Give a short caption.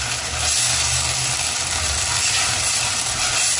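Tomato and taro leaf curry sizzling in a stainless steel pan on a gas burner as a silicone spatula stirs it, with a scrape of the spatula against the pan now and then.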